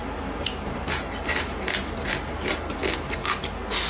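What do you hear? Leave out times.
A person chewing a mouthful of stir-fried vegetables close to the microphone.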